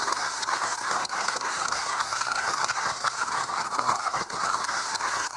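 Audience applauding: a steady clatter of many hands clapping that fades out near the end.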